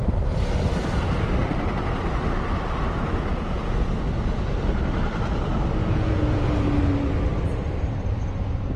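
New Jersey Transit push-pull passenger train of bilevel coaches passing at speed: a steady rush of wheel, rail and air noise, with the locomotive pushing at the rear going by near the end, where a faint steady tone joins the rush.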